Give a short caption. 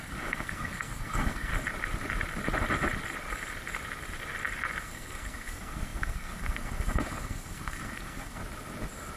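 Mountain bike being ridden over a rough dirt track: tyre and trail noise with frequent rattling knocks and clicks from bumps, over a steady high buzz.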